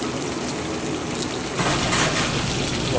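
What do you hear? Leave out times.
Floured hairtail pieces sizzling as they pan-fry in oil.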